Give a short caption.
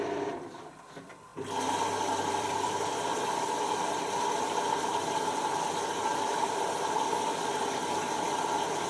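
Beko WM5100S washing machine tumbling a wet wash load.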